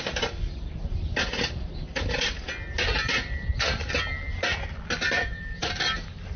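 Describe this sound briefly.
A shovel scraping up gravelly rubble, with irregular scrapes and knocks against the metal wheelbarrow.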